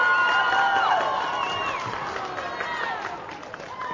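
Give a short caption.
Celebrating players and crowd cheering, with high-pitched held 'woo' shouts that slide down in pitch and trail off, over clapping.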